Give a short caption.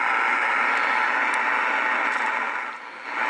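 Static hiss from a Realistic SX-190 shortwave receiver's speaker, band noise with no station coming through.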